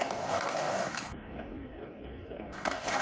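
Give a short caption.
Skateboard wheels rolling on asphalt with several sharp clacks.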